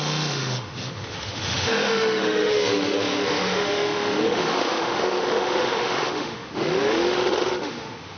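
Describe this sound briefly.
Engines of lifted mega mud trucks running hard at high revs while driving through a mud bog, over a steady rush of tyres churning mud.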